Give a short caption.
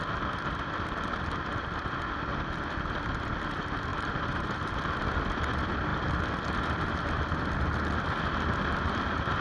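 Motorcycle cruising at road speed in the rain: a steady rush of wind and wet-road noise with the engine running underneath, unchanging throughout.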